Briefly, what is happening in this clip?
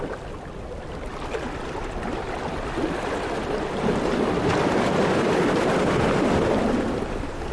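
Small sea waves lapping and washing against the waterfront.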